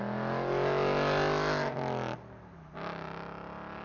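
A Ford Mustang's engine and exhaust accelerating hard past, its note loudest about a second in and falling in pitch as it goes by. About two seconds in the sound cuts off abruptly for a moment during a gear change, then picks back up at a lower pitch and fades as the car pulls away.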